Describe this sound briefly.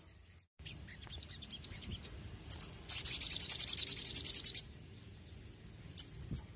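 Caged male sunbird (sogon) singing.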